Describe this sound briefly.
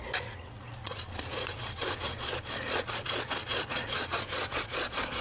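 Hand saw cutting through a tree trunk in fast, even back-and-forth strokes, the teeth rasping on the wood.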